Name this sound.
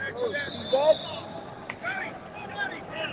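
whistle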